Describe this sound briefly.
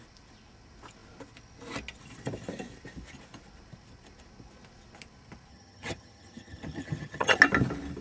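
Hand tools being handled on a wooden workbench while marking out a lime blank.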